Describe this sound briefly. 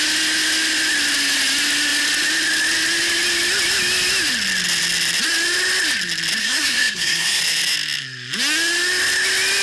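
Small nitro glow engine of an RC buggy running at high revs, heard up close from a camera on the car's chassis.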